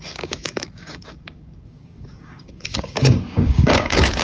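Clear plastic parts bags from a model car kit crinkling and rustling as they are handled: a few sharp crackles at first, then louder, denser rustling from about three seconds in.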